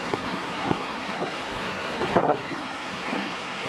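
Pakistan Railways passenger coaches rolling past on the track: a steady rumble with occasional wheel clicks over the rail joints, and wind on the microphone.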